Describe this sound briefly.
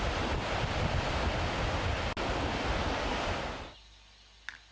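Surf breaking on a beach with wind buffeting the microphone, a loud, steady rush of noise.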